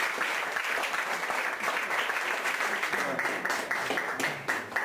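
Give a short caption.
Audience applauding.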